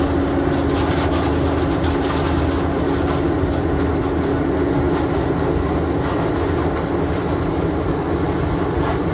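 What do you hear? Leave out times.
John Deere 1450 CWS combine harvester running under load while harvesting maize with a six-row Olimac Drago corn header: a steady machine drone with a strong held hum over a low rumble.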